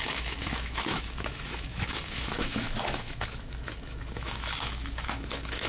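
Plastic packaging crinkling and rustling as it is handled, in scattered small crackles and clicks over a faint steady low hum.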